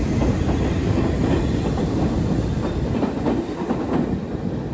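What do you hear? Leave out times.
R68A subway train running past on the rails and moving away.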